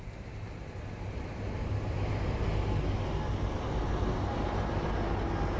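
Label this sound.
train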